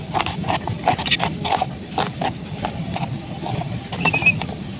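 Kitchen knife chopping green bell pepper on a plastic cutting board: irregular light taps, several a second, with one louder knock a little under two seconds in; the taps thin out in the second half.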